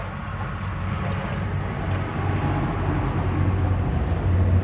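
A motor vehicle's engine rumbling low and steady, growing gradually louder.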